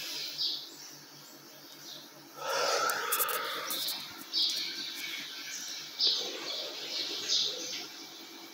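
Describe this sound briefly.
Birds chirping in the trees.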